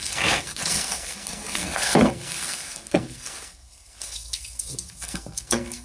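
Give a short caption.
Sharp, scattered knocks of a sheet-metal tank being handled in a plastic tray as a brush works over its lid.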